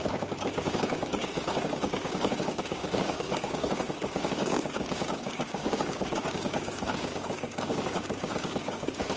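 Kerosene spritzed from a hand trigger spray bottle onto a motorcycle drive chain while the chain is turned round by hand, with a rapid, steady ticking of the chain links running over the sprocket.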